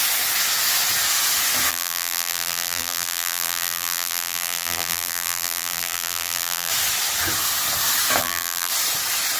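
Kidneys sizzling in hot curry oil in a pot as they are stirred with a metal spoon, which knocks against the pot a few times, most clearly in the second half.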